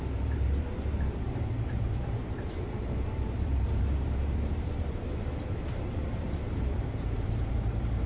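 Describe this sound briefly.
Scania OmniLink city bus heard from the driver's seat as it pulls away and drives: a steady deep rumble from the engine and road, with whining tones from the drivetrain that rise and fall as the bus speeds up and slows. A couple of sharp clicks come through.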